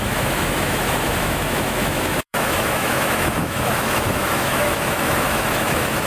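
Wind buffeting the camera's microphone over a steady low rumble, with the sound cutting out for a moment about two seconds in.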